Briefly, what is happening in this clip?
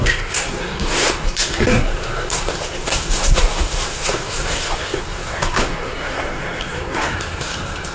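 Cardboard trading-card hobby box being handled and opened, with its foil packs pulled out and set down: scattered taps, scrapes and cardboard clicks.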